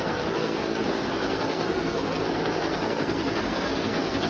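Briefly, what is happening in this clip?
Helicopter in flight, its rotor and engine running steadily.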